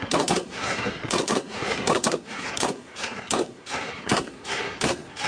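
AR-15 rifle fired semi-automatically in a string of about a dozen shots, some in quick pairs, each shot trailing off in a short echo.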